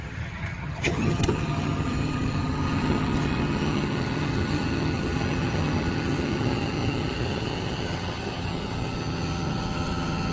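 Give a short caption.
Electric motor of a powered cabin door on a Cigarette 39 Top Gun powerboat, running with a steady hum as the door opens.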